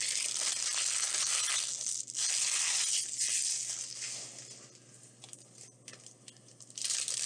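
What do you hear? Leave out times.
Wrapper of a pack of baseball cards being torn open and crinkled, in three loud bursts of crackling.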